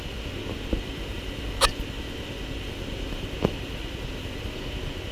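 A kitten's paws batting and striking right at the camera and couch cushion: three sharp knocks or taps about a half, one and a half and three and a half seconds in, over a steady low rumble.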